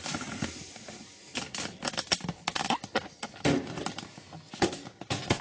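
Handling noise as the camera is moved: irregular clicks, taps and rustles, with a few louder knocks about one and a half, three and a half and four and a half seconds in.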